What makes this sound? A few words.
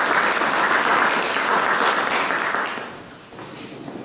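applause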